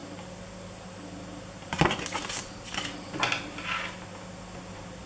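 Handling noise: a quick run of clatters and clicks with a light metallic clink, over about two seconds, as a wristwatch and its paper booklet are moved about on a tabletop.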